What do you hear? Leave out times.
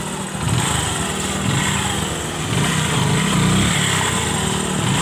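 Motorcycle engine running in first gear, its loudness swelling and easing again and again.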